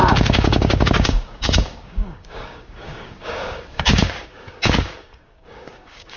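Automatic rifle fired on full auto in a long rapid burst that stops about one and a half seconds in, followed by three single loud shots a second or two apart.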